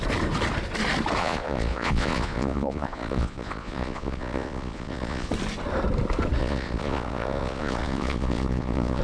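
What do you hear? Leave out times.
YT Capra full-suspension mountain bike riding down a rough forest dirt trail: the tyres run over dirt and roots and the bike rattles and knocks irregularly over the bumps, with wind buffeting the microphone.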